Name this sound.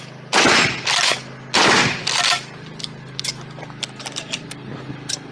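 shotgun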